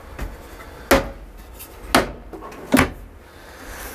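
Kitchen cabinet drawer and two cabinet doors being pushed shut: three sharp knocks, about a second apart.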